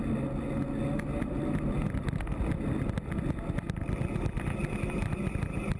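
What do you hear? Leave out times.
Heavy wind rushing over the microphone of a bike-mounted camera on a fast descent of a paved mountain road.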